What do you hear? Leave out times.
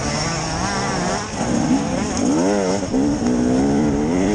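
KTM EXC 300 two-stroke enduro motorcycle engine being ridden hard, heard close up from on the bike.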